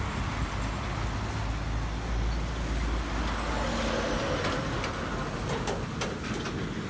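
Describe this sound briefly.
Road traffic driving past: cars, minibuses and heavy trucks with engines running and tyres on the road, under a steady low rumble that swells several times as vehicles go by.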